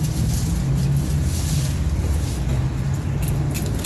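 Steady low rumble of nearby motor traffic and engines. Near the end come a few sharp metallic clinks, like parts being handled.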